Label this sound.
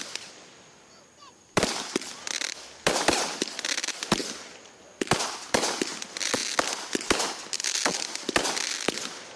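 fireworks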